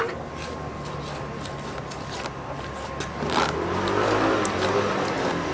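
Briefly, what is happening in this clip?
A motor vehicle's engine running steadily nearby.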